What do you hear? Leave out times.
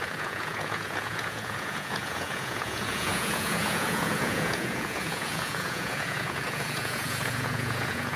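Steady hiss of heavy rain, with motor vehicles passing on the wet road: a bus's engine and tyres on the water, and motorcycles.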